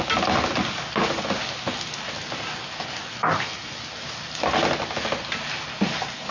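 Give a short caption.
Spatula scraping and knocking against a frying pan as it stirs pieces of baladi bread toasting in ghee and oil, over a faint sizzle.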